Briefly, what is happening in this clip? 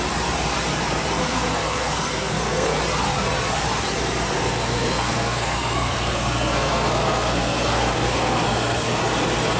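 Central vacuum system running, air rushing through the hose and floor brush in a steady, loud hiss as the brush is worked over a hard floor.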